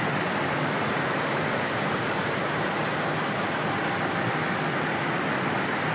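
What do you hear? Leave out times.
Steady rushing noise inside an Airbus A321 cockpit in descent: airflow around the nose and air-conditioning hiss, unchanging, with no distinct clicks or crackles.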